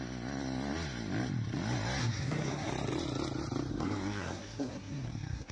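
A motor engine running and revving, its pitch rising and falling repeatedly, then dying away near the end.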